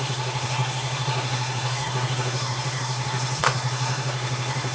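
Steady hum of a powered-on Ender 3 Pro 3D printer's cooling fans, with one short click about three and a half seconds in as a small plastic printed part is set down on the print bed.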